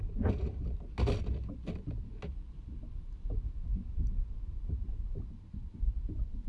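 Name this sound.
boat hull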